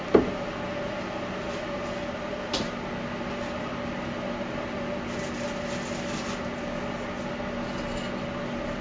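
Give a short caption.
Steady low hum in a small room.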